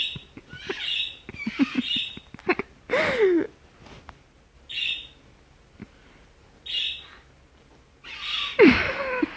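Pet white cockatoo calling: a string of short calls every second or two, with two louder, longer calls whose pitch falls, about two and a half seconds in and again near the end.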